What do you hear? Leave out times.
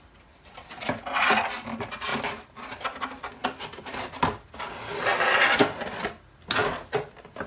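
Cardboard display being folded and fitted together by hand: the board scrapes and rubs against itself and against the table.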